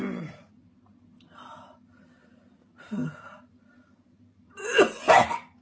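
A man gagging and retching at a dirty nappy: four short, harsh heaves, the loudest a double heave about five seconds in.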